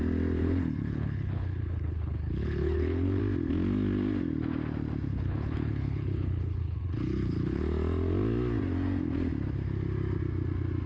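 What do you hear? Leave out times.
Dirt bike engine running hard, its revs rising and falling again and again with the throttle.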